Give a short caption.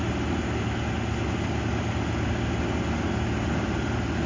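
Genie S-85 telescopic boom lift's engine running steadily.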